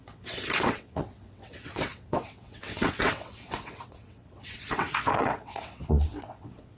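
Pages of a paperback picture book being turned and handled on a wooden board: a few short, soft paper rustles and light knocks scattered through.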